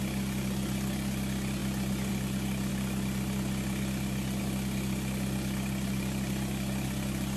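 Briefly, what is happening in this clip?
Small diesel engine converted into an air compressor, running steadily at one constant speed with a strong low hum, powering a vapor blaster.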